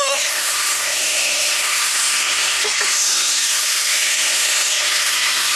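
Handheld concrete grinder with a dust shroud grinding a concrete stair step: a steady high squealing whine over a harsh scraping hiss. The whine fades out shortly before the end.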